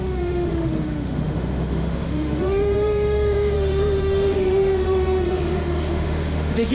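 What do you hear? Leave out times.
Two long, wavering ghost-like wails in a voice-like note.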